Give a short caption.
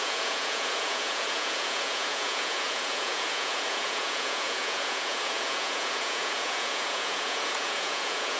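Steady rush of airflow and engine noise on the flight deck of a Boeing 747-400 in descent.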